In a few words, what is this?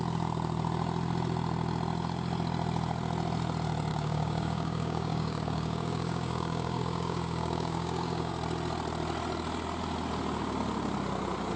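tractor engine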